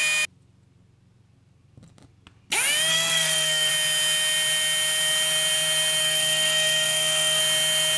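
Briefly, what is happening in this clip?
Power drill with a carbide glass drill bit boring into the outer glass layer of a windshield at a rock chip, opening it to take repair resin.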